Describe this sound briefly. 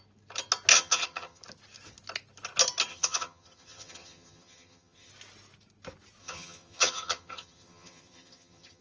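Steel wrenches clinking and scraping on ATV suspension bolts and nuts as they are turned and tightened, in irregular bursts of metallic clicks and clanks.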